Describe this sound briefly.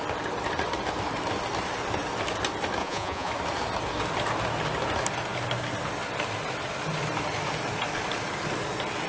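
OO gauge model trains running past: a steady rolling noise of wheels and motors on the track, with a few sharp clicks.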